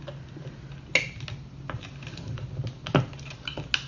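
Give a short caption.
Small clicks and taps of hands and a screwdriver working on a plastic Trimline telephone handset.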